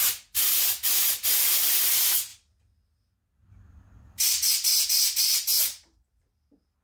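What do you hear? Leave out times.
Compressed-air blow gun blasting air through the carburetor's main-jet seat, hissing loudly, to clear out the broken-up fuel screen. First come about five blasts, the last one longer. After a pause there is a quick run of about six short puffs.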